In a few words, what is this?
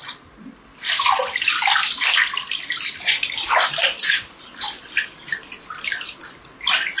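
water splashing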